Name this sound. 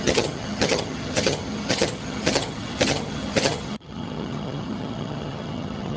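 contactor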